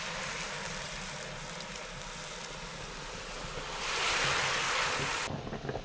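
Large pieces of boiled pork sizzling as they are lowered with tongs into a wok of hot oil. The hiss swells louder about four seconds in as another piece goes in, then drops away suddenly.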